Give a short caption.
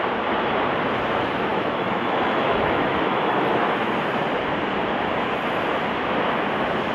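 Airbus A340-300 jet engines.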